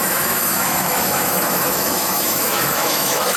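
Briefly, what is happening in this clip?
Handheld butane torch clicking alight.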